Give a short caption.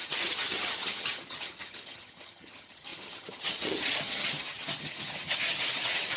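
Havanese puppies scampering and tussling on a large sheet of paper, the paper rustling and crinkling under their paws.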